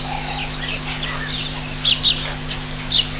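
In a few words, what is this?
birds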